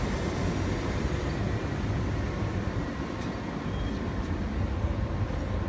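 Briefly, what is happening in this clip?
A Trenitalia E.464 electric locomotive and its passenger coaches roll slowly past, with a steady low rumble of wheels on rail.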